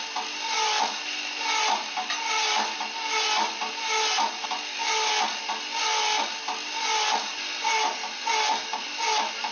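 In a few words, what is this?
power hammer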